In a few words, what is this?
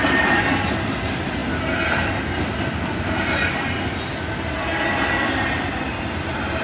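freight train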